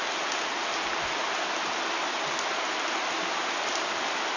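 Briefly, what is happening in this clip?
Steady rain falling, heard as a dense, even hiss.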